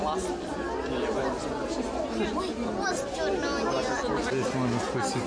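Crowd chatter: many visitors, children among them, talking over one another at once in a crowded indoor gallery.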